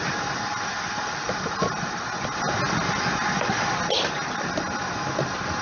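7mm-scale model goods wagons rolling over the pointwork: a steady rumble with scattered sharp clicks as the wheels cross rail joints and points. The loudest click comes about four seconds in.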